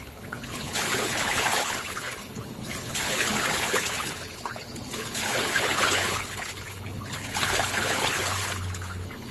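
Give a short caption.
Water and clothes sloshing in the tub of a Panasonic NA-FD10X1HRM top-load washing machine as its pulsator churns the wash back and forth.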